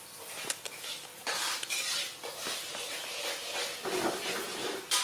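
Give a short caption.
Irregular clatter of light clinks and knocks.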